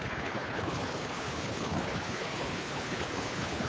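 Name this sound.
wind noise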